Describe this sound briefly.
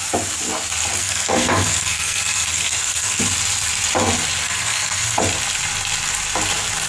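Masala-coated Indian mackerel sizzling steadily as it shallow-fries in oil in a frying pan. A spatula scrapes and knocks against the pan several times as the fish pieces are turned.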